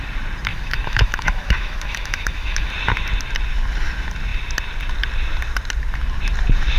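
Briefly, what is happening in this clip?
Wind buffeting the microphone of a camera riding downhill, over the hiss and scrape of a rider's edges on packed snow, with many sharp clicks and knocks as the camera jolts over the bumps.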